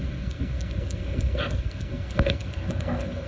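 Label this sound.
ambience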